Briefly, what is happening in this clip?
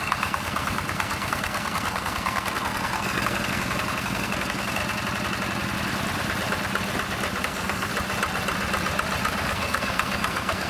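Two-wheel hand tractor's Yanmar TF85 single-cylinder diesel engine running steadily under load, with a rapid, even chugging, as the tractor churns through paddy mud.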